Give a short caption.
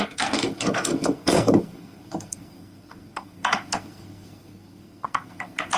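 Keys of the Amiga 1000's keyboard being pressed: irregular groups of sharp clicks.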